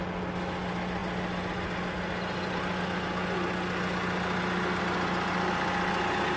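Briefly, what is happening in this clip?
Diesel engine of a large site dumper idling steadily, growing gradually louder as it is approached.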